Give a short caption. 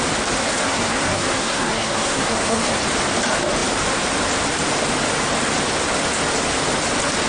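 Steady rain falling.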